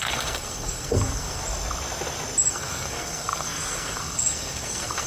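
A few faint footsteps and sharp knocks as gear is carried into a trailer, the loudest knocks about a second and two and a half seconds in, over a quiet outdoor background with a thin steady high-pitched tone.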